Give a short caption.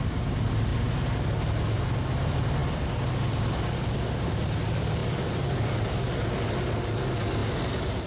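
Norfolk Southern SD70ACe locomotive horn sounding as the freight approaches.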